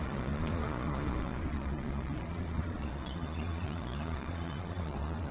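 Steady background noise with a low rumble and no distinct events; the high hiss drops out about three seconds in.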